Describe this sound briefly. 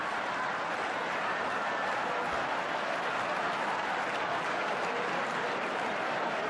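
Large theatre audience applauding and laughing, a steady dense clapping in reaction to a joke.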